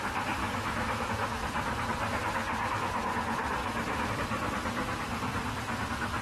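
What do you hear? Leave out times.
Rapid exhaust beats of two QJ 2-10-2 steam locomotives double-heading a train, heard at a distance as they work away.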